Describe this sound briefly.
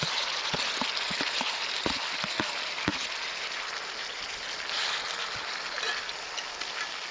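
Chicken and peppers sizzling steadily in a cast-iron skillet over a wood fire, the hiss slowly easing.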